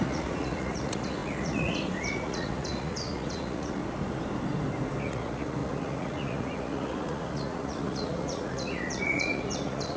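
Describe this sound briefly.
Diesel regional train engine running at a distance, a steady low rumble. A bird's fast repeated call notes come in three bouts over it.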